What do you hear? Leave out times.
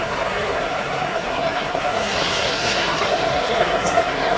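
Distant diesel freight train approaching head-on: a faint, steady hum of its locomotives over open-air hiss.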